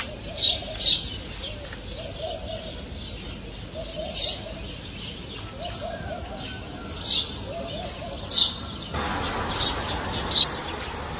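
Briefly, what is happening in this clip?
Small birds chirping.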